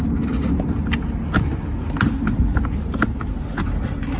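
Scattered light clicks and taps of plastic parts and wiring being handled as a car head-unit wiring connector is worked loose, with one sharp click about two seconds in.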